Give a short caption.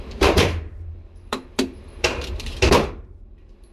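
Gunshots at an indoor shooting range, about a dozen sharp reports at irregular intervals, each with a short echo off the range walls.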